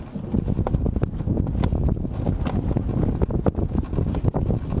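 An ASW-19B glider being pushed by hand along asphalt: a steady rumble from its wheel rolling, with frequent sharp knocks and rattles from the airframe.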